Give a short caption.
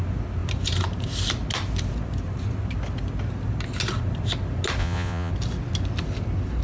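Light plastic and metal clicks and taps as an HO model steam locomotive and the roller units of its test stand are handled and set in place.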